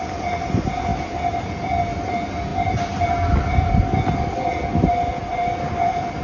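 Electric train running nearby, heard as a steady mid-pitched whine over a low rumble.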